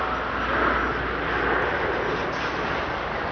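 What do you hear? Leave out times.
Firefighting aircraft engines overhead: turboprop air tankers and a Bell medium helicopter's turbine and rotor.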